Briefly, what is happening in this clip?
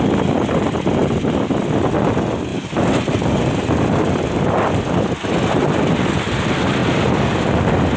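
Road and wind noise heard from a moving vehicle at highway speed: a steady rushing with gusty surges from wind on the microphone, over tyre and engine rumble.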